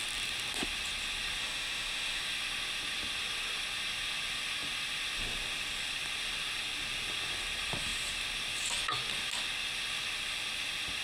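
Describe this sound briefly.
Steady hiss of recording noise, with a few light clicks and taps as a padded bra is handled and turned over on a table.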